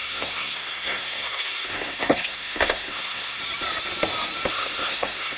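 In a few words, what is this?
angle grinder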